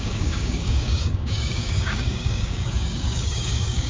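Aerosol spray adhesive hissing steadily as it is sprayed onto a headliner backing board, with a short break about one and a half seconds in.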